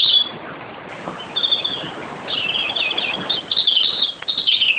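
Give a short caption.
A small bird singing.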